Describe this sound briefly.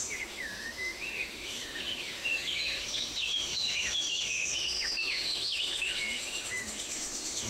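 Several songbirds chirping and singing over one another in a busy, overlapping chorus.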